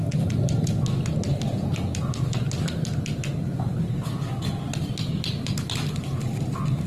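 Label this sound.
candy wrapper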